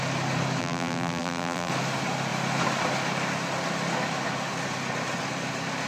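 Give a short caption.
Truck-mounted Eschlböck Biber 84 drum wood chipper running under load, a steady engine drone beneath a continuous rush of wood being chipped and chips blown out of the discharge spout.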